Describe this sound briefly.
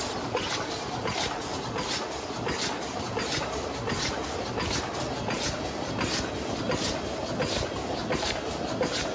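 DEBAO-1250C high-speed paper cup forming machine running.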